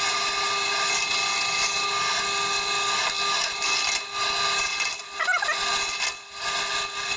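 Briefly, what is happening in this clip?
Bench drill press running with a steady motor whine while its bit cuts holes through the chuck's jaw screw bushing supports, with rough cutting noise on top.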